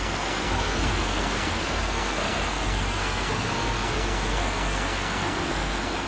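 Loud, steady rushing noise with an uneven low rumble underneath.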